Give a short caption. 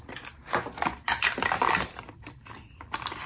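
Small plastic toy figures and playset pieces clicking and tapping against each other as they are handled, in an irregular clatter.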